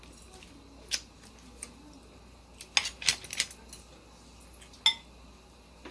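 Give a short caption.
Thin metal chopsticks clicking against a ceramic bowl and dishes.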